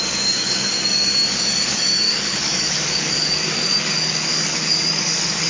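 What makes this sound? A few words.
turbine engine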